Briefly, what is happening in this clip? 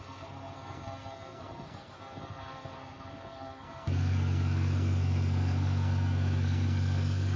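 Tractor engine running steadily under load while pulling a forage harvester that chops standing corn for silage.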